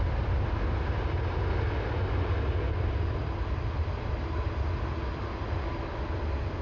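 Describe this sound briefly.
Airbus A330neo's Rolls-Royce Trent 7000 turbofans at takeoff power during the takeoff roll.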